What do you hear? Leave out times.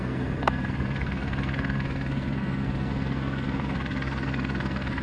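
Helicopter idling on the ground with its rotor turning: a steady engine and rotor drone.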